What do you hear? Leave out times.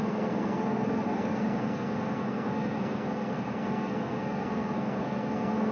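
A 2010 MCI D4500CL coach's Cummins ISM inline-six diesel engine running at freeway speed, heard from inside the passenger cabin as a steady drone with road noise.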